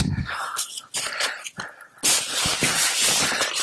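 Nylon backpack fabric rustling and scraping as a tent is stuffed into the pack, with a denser, louder stretch of rustling from about halfway through.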